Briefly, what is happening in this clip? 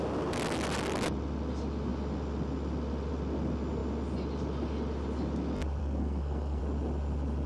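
Boat engine droning steadily under the rush of wind and water past the hull.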